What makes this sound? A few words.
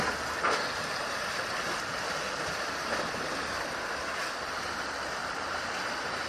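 truck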